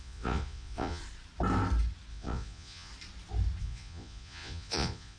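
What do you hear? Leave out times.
A wooden spatula knocking and scraping in a frying pan as spaghetti is stirred.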